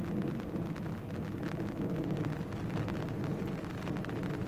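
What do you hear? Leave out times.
Steady low rumble of a ship's engine, with light scattered crackling over it.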